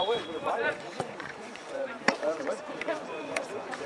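Footballers shouting and calling to each other across an open pitch during play, with a few sharp knocks of the ball being kicked.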